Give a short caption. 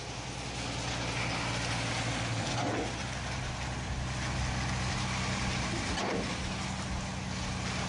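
Concrete pump running steadily under engine load.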